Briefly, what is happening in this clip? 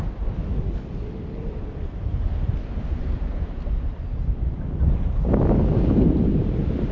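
Wind buffeting the microphone in gusts, a heavy low rumble that swells and eases, over the wash of choppy moving water.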